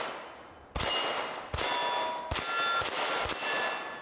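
Staccato C2 9mm 2011-pattern pistol fired about six times at a steady pace, under a second apart. Steel plate targets ring with a metallic clang after the hits, the ringing fading out near the end.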